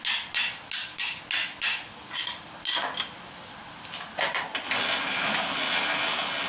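Light metal-on-metal hammer taps, about three a second, eight in quick succession and then a few more, nudging a four-jaw chuck jaw clamped in a machine vise to bring one side up level under a dial indicator. A soft steady hiss follows in the last couple of seconds.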